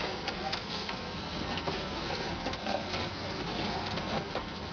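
High-reach demolition excavator's attachment crunching through the top of a concrete wall, with rubble cracking and pattering down over the steady run of the machine. Frequent small cracks and clicks ride on a constant noisy background.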